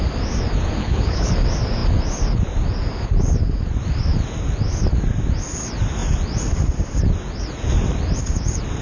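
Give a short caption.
Whitewater rapid rushing loud and close around a kayak, buffeting the microphone.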